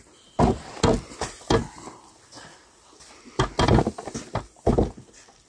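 A series of sharp knocks or blows: three spaced hits in the first two seconds, then a quicker cluster of four or five more in the second half.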